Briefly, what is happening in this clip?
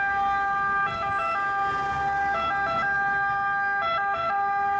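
Italian fire engine's siren sounding continuously: a loud steady pitched tone broken by brief, regularly repeating blips.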